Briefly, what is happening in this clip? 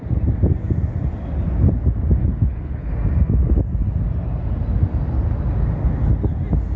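Wind buffeting a camera microphone outdoors.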